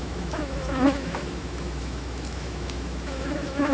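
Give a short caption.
A housefly buzzing close by in several passes, its pitch wavering and jumping as it flies.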